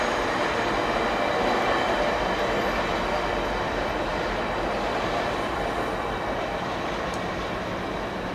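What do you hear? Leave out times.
Budd-built stainless-steel passenger cars of VIA Rail's Canadian rolling past on departure, a steady rumble of wheels on rail.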